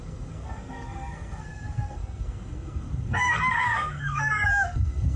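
Gamefowl rooster crowing, a loud cock-a-doodle-doo about halfway through, with a fainter crow from another rooster earlier on. A few low thumps follow the loud crow.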